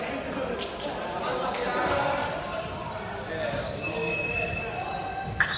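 Volleyball court sounds in an echoing sports hall: players' indistinct voices, a ball bouncing on the hardwood floor, and several short high squeaks of sneakers on the court.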